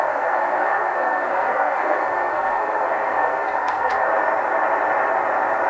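Heljan O gauge Class 37 model locomotive's Zimo sound decoder playing a recorded Class 37 diesel engine through the model's small onboard speaker as it runs slowly. The engine sound is steady and thin, with little deep bass.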